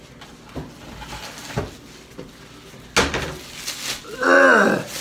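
A couple of light clinks of cans and glass on a table, then a sharp, loud sniff at a cup of canned seafood about three seconds in, followed by a man's short vocal exclamation that falls in pitch, the loudest sound.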